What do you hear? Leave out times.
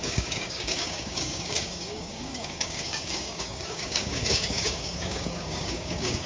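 Mechanised radish harvester running steadily, its lifting belts pulling radishes up out of the soil by their tops, with many small clicks and knocks from the machinery.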